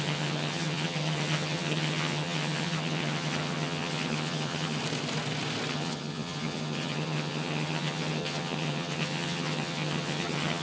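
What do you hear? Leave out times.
Heavy rain pelting a moving car's roof and windshield, heard from inside the cabin, over a steady low hum of the car and its tyres on the wet road.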